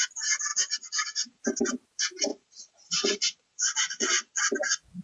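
Charcoal scratching on newsprint, faint. A quick run of strokes comes first, then short strokes in small groups with pauses between them.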